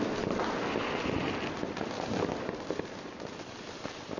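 Diwali firecrackers and fireworks going off, a dense run of bangs and crackles that fades away toward the end.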